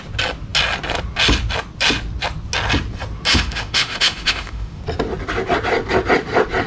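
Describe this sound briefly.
Scratchy rubbing and scraping on masking tape as super glue is squeezed from its bottle and worked over the tape.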